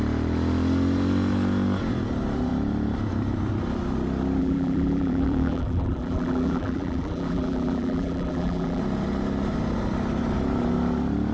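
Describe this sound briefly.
Suzuki DR650's single-cylinder four-stroke engine running while the bike is ridden, its pitch rising and falling several times as the throttle opens and closes.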